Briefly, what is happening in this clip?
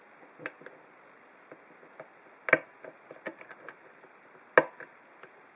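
A hook pick working the pins of a five-pin brass padlock with a wire tension wrench: irregular light metallic clicks and taps.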